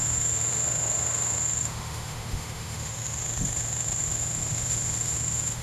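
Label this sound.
insect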